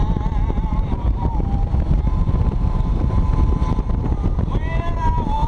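Touring motorcycle running at road speed, with heavy wind rushing over a helmet-mounted microphone; a wavering high tone runs on top of it.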